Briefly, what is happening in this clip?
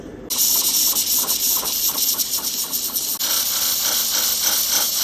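Scissor blade being ground on a flat rotating abrasive disc.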